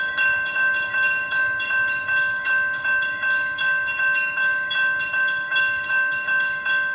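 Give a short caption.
Railroad crossing bell ringing in steady, evenly repeated strokes.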